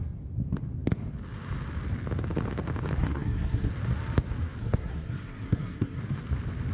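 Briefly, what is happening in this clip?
Fireworks going off.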